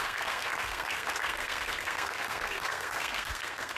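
Audience applauding, dense clapping that begins to thin out near the end.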